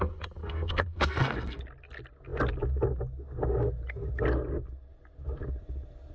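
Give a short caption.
Water rushing and bubbling over a camera held underwater, in irregular surges, over a steady low hum.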